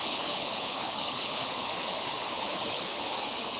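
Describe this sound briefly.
Water pouring over a low river weir, a steady, unbroken rush.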